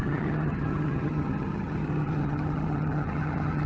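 An engine running steadily, an even low hum with no change in speed.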